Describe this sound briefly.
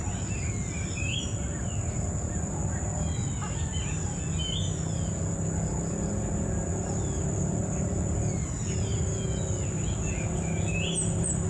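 Outdoor evening ambience.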